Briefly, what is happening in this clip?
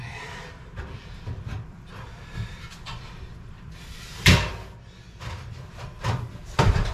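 Clunks and knocks of a vintage stove being shifted and worked into its cabinet opening, with softer handling noise between.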